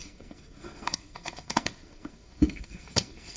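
Cosmetic jars and packaging being handled in a cardboard box: a few light clicks and taps, a dull knock about two-thirds of the way through, then a crinkly rustle of packaging starting near the end.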